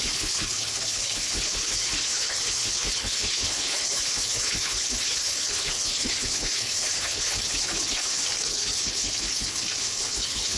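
Goat chops sizzling in hot oil in a frying pan, a steady hiss, with a few faint clicks as a spatula turns them.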